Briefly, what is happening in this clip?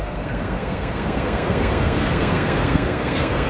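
Canadian National freight train passing close by.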